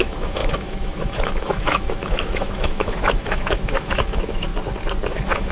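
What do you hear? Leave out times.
Close-miked chewing and biting of soy-braised chicken eaten by hand, a steady run of small wet mouth clicks.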